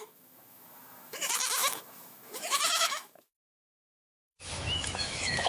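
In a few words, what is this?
alpaca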